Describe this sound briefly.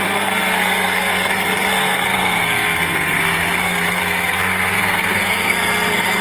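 Quadcopter's brushless electric motors and propellers running steadily in flight, heard close up from a camera on the frame.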